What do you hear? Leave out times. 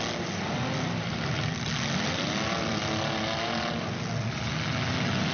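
Several compact demolition derby cars' engines revving hard together, their pitches rising and falling over a steady low drone.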